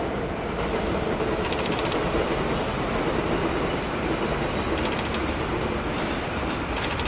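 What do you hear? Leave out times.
JR Freight DD51 twin-engine diesel-hydraulic locomotive approaching and passing with its engines running, growing steadily louder.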